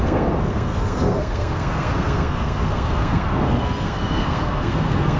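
Steady wind rumble on the camera microphone from riding along a street, with road and traffic noise underneath.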